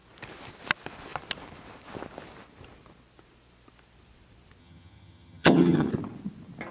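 A single gunshot from a Springfield Model 1884 trapdoor rifle in .45-70, about five and a half seconds in, its report dying away over about a second. It is preceded by a few faint clicks and rustles of handling, and a fainter sound follows about a second after the shot.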